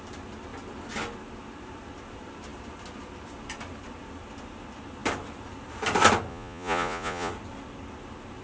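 Metal clanks and clatter of a baking pan and the stainless steel oven attachment of a Cubic Mini wood stove being handled as the pan goes into the oven. A single knock comes about a second in, then a burst of several clanks in the second half, the loudest about six seconds in.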